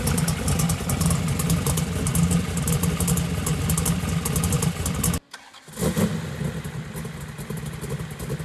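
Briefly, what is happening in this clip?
A T-bucket hot rod's 358-cubic-inch small-block NASCAR V8 running at low speed as the car drives up, growing steadily louder as it comes close.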